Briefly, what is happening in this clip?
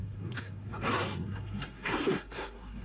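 Close-up wet eating sounds of spicy braised fish: irregular lip smacks, slurps and sucking as pieces in sauce are drawn off chopsticks and chewed, with a few louder slurps.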